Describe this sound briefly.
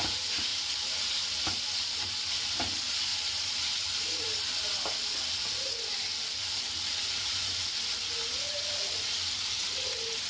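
Chicken breast pieces sizzling in oil in a frying pan, with a spatula scraping and knocking against the pan as they are stir-fried.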